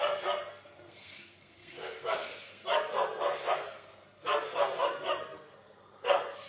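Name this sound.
dog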